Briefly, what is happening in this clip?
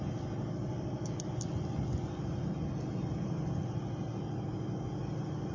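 Steady low mechanical hum.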